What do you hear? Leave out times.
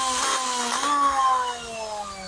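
Makita angle grinder switched on.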